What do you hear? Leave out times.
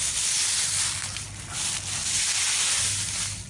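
Footsteps crunching and shuffling through a deep layer of dry fallen leaves, in uneven swells.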